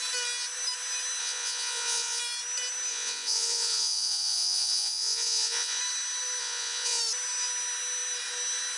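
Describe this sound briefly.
Small handheld wood router running at speed with a steady whine. Its pitch dips briefly each time the bit bites into the wood as it cleans up the ends of a guitar body cavity.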